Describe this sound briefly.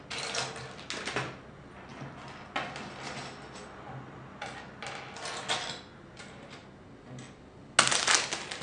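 Plastic bags full of LEGO bricks crinkling and rattling as they are handled and emptied, with small plastic pieces clattering together in irregular bursts.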